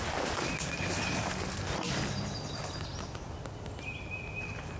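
Footsteps crunching through leaves and brush on the forest floor, a few sharp steps in the first two seconds, the loudest about two seconds in, then fading quieter. Faint high held whistles sound in the background.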